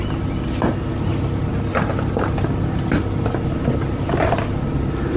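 Light, irregular taps and knocks, about eight of them, from handling a silicone mould and setting solid lotion bars down on parchment paper over a stone counter.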